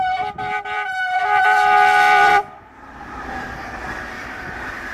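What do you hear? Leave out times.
Siemens Vectron electric locomotive sounding its horn as it passes with a passenger train.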